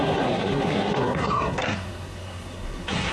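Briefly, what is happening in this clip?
Desktop printer running as it prints and feeds out a sheet of stickers.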